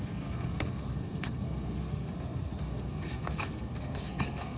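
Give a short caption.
Boxing gloves smacking during sparring, about a dozen scattered sharp hits.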